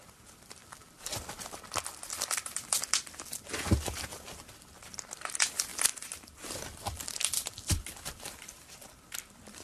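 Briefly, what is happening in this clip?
Thick slime topped with sprinkles being poked, squeezed and pulled apart by hand: a stream of small crackling, crinkling pops.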